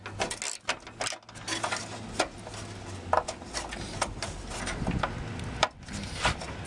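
Hand ratchet clicking in short irregular ticks as a dry 13 mm bolt is wound out.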